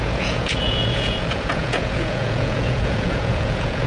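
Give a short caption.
A few sharp plastic clicks and taps, spread out, as the parts of a plastic toy house kit are handled and fitted together. A steady low rumble runs underneath.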